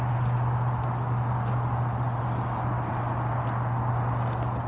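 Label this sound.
ambient noise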